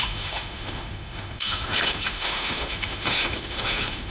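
Wet mouth sounds of a person biting into and eating a chili-sauce-coated octopus: small smacks, then a sharp smack about one and a half seconds in followed by a short slurping hiss.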